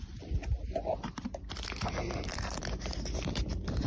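Trading cards and cardboard being handled: rustling and scraping paper-card sounds with irregular clicks and knocks, getting busier from about a second in.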